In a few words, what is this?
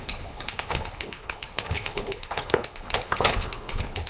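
cat flap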